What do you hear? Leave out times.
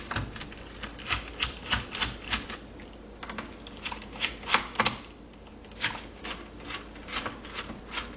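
A small screwdriver working the screws out of a Toshiba Satellite L645D laptop's bottom case, making irregular runs of light, sharp clicks and ticks.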